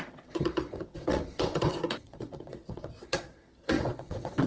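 Screwdriver working the plastic retaining clips out of a KTM 250 SX's plastic air filter box: a string of sharp plastic clicks and taps, the loudest right at the start and again about four seconds in.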